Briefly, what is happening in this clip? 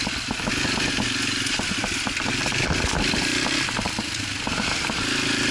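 A Yamaha TT-R125 dirt bike's single-cylinder four-stroke engine runs as the bike is ridden over a rough dirt trail, the engine note rising and falling with the throttle. Frequent knocks and rattles come from the bike over the uneven ground.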